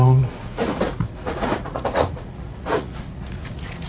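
A short hum of a voice at the start, then a sports-card pack being handled: a run of short, irregular taps and crinkles from its plastic wrapper. The pack is being knocked against the table to settle the cards before it is torn open.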